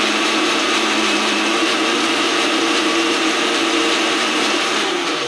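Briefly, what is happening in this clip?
Electric mixer grinder running, grinding coconut with a little water.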